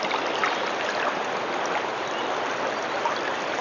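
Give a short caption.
Steady rushing of a shallow, rocky creek flowing over riffles, with a few brief faint ticks now and then.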